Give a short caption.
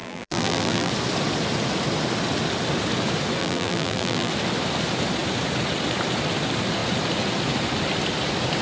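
Rushing water of a small waterfall and its stream pouring over and around rocks.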